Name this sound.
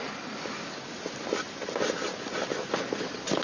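paper handling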